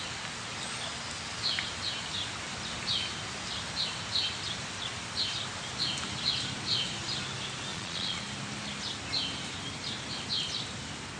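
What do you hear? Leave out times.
Steady rain falling, with a small bird chirping repeatedly in short high notes, in flurries, and a low steady hum underneath.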